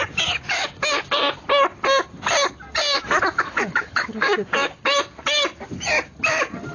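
Young Kuchinsky jubilee chickens calling in a rapid, continuous series of short, arched squawks, about three a second.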